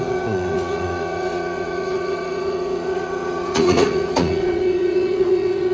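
Amada HA-250W horizontal band saw running with a steady hum. A quick cluster of clicks and a clunk comes about three and a half seconds in, while the controls are worked and the saw head lifts.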